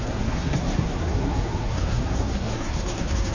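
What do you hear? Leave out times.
Pen nib scratching on paper in short, scattered strokes as ink line work is drawn, over a faint steady low hum.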